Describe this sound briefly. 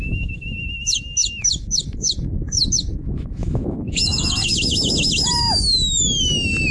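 High whistling, several whistles overlapping: fast-warbling trilled whistles, a few short upward chirps, and long whistles that slide smoothly down in pitch, over a constant low rumble.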